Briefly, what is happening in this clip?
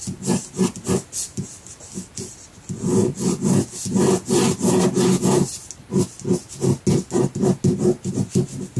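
Ballpoint pen scratching on sketchbook paper in quick, repeated sketching strokes, faint, with busier spells of scribbling.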